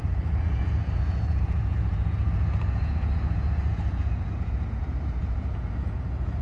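Norfolk Southern diesel-electric locomotives running, a steady low engine rumble that eases slightly over the last couple of seconds.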